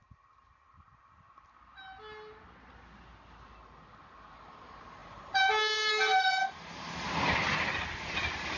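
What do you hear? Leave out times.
Double-deck TGV high-speed train (a TGV Réseau Duplex coupled to a TGV Duplex) sounding its horn: a short faint toot.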